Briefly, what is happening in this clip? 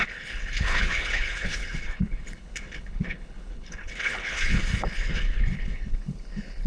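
Hands picking through wet, dredged-up river grass and muck on a boat seat: soft rustling and scattered light knocks, over a steady low rumble.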